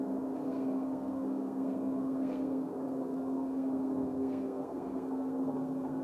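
Jet engines of a Boeing 777-200 airliner running as it rolls along the runway: a steady drone with one strong held tone.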